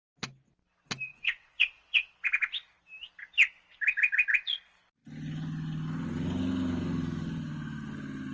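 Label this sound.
metal rods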